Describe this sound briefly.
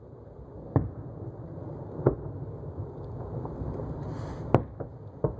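Aerial fireworks shells bursting.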